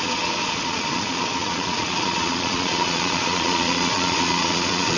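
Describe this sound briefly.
Band sawmill running steadily: a constant whine and hiss from its motor and band blade.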